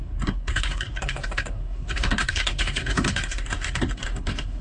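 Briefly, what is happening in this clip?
Continuous typing on a white mechanical keyboard: a steady, fast patter of key clicks and keycap clacks without pause.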